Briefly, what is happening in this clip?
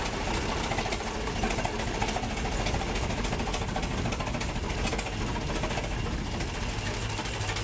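Aultman-Taylor tractor's four-cylinder engine running steadily with an even mechanical clatter.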